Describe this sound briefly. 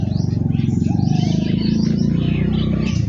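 Many small birds chirping and chattering at once.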